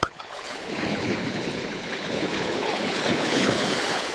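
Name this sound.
sea waves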